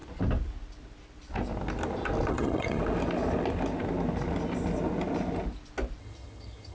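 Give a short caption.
Model train running along the track, a steady rattle with many small clicks.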